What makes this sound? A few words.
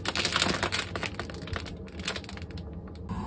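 plastic packaging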